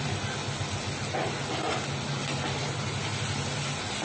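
Chopped onion sizzling in hot oil in a non-stick kadai, a steady hiss, while a metal spatula stirs it and clacks against the pan a few times.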